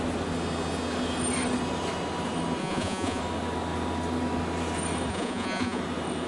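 Hiroshima Electric Railway 800-series tram heard from inside the car while running: a loud, steady rumble and hum, with a couple of brief clicks or rattles near the end.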